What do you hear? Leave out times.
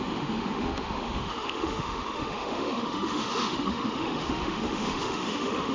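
Steady rush of flowing river water, with some wind on the microphone and a few faint knocks.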